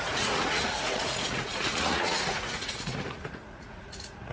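Small black decorative pebbles clinking and rattling against each other as they are spread over the top of a terracotta pot, loudest about two seconds in.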